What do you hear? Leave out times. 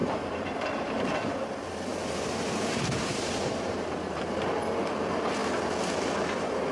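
Satco 323 harvesting head on a Caterpillar 320D excavator processing a tree stem. The feed rollers drive the stem through the delimbing knives while bark and branches are stripped off, over the excavator's engine and hydraulics. The noise is loud and steady.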